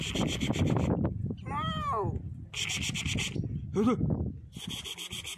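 Three bursts of coarse scraping, each about a second long, with a short call that falls in pitch between the first two.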